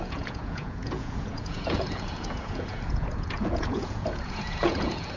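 Water lapping and gurgling against the side of a small fishing boat, under a steady low rumble, with a few faint ticks.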